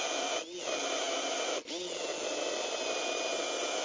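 Electric drill running a step bit that bores out the metal centre of an old suspension bushing. It runs steadily with a whine, with two brief dips, one under a second in and one just short of two seconds in, where the motor slows and then speeds back up.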